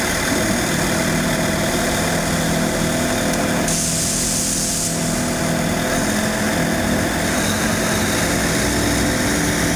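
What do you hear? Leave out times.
CAF diesel-hydraulic multiple unit's diesel engine running steadily as the train pulls out of the station.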